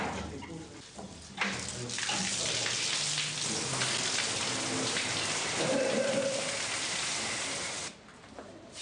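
A jet of water from a hose spraying through chain-link mesh onto a person: a loud, steady hiss of water that starts suddenly about one and a half seconds in and cuts off abruptly a couple of seconds before the end, with voices over it.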